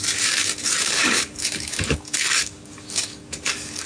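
Thin cigarette rolling paper being torn and rustled by hand, in short irregular bursts: a longer stretch at the start and another about two and a half seconds in.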